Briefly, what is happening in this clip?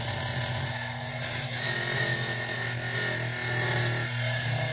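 Wet diamond-blade glass saw running steadily.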